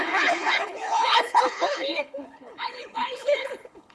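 Several people talking at once in overlapping chatter, busiest in the first two seconds and thinning out after that.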